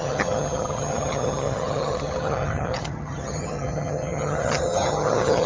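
A PHYWESS 1:16 scale 4x4 RC truck driving on concrete: its electric motor and gears give a high whine that rises and falls with the throttle, over the rumble of the tyres. It gets louder near the end as the truck comes close.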